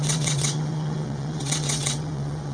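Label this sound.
camera shutter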